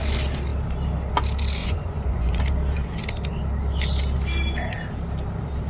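Small kitchen knife slicing ivy gourd (kundru) held in the hand, a run of irregular crisp cuts and clicks, over a steady low hum.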